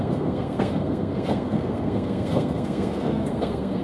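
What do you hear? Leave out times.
Passenger train running at speed, a steady rumble with wheels clicking over rail joints, heard from an open coach door.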